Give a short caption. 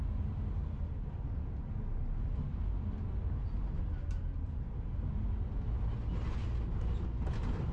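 A Scania Omnicity single-deck bus (CN230UB chassis) heard from inside while driving, its drivetrain running with a loud differential whine over the engine rumble. The whine is the sign of a worn-out ("knackered") differential. A few sharp knocks and rattles come from the bus body along the way.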